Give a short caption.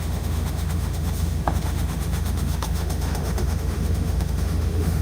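Coloured pencil shading on paper: a faint, steady scratching of quick back-and-forth strokes.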